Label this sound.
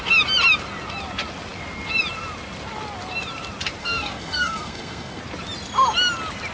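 bird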